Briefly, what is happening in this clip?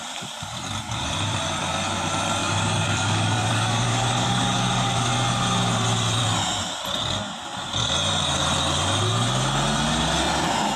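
Kubota M6040SU tractor's diesel engine running while plowing, its pitch rising and falling with the throttle.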